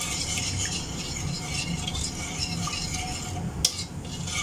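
Metal spoon stirring a simmering sugar syrup in a stainless steel wok: a steady light hiss with small scrapes. One sharp click near the end.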